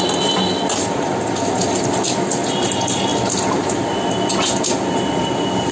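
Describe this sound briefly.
A person eating rice and curry with her hand: chewing, wet mouth smacks and sucking food off her fingers, with a few sharp clicks, over a steady background hiss.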